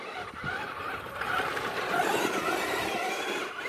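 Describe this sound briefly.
Electric RC car being driven, its motor whine rising and falling with the throttle and swelling in several bursts.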